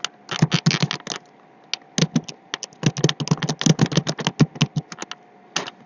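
Typing on a computer keyboard: a quick run of keystrokes, a short pause about one and a half seconds in, then a longer run of keystrokes.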